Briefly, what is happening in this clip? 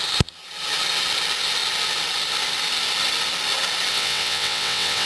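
GWR 5101 Class prairie tank steam locomotive moving slowly with a train, a steady steam hiss running throughout.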